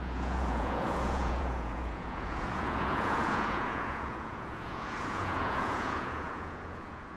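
Road traffic: vehicles passing one after another, the noise swelling and fading three times, the last pass about five and a half seconds in.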